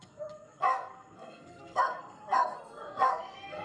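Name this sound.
dog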